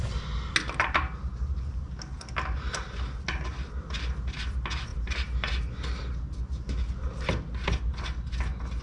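Oil-fill cap and dipstick being twisted and pulled out of a new, still-dry Generac portable generator's engine: a string of small irregular clicks and rubbing.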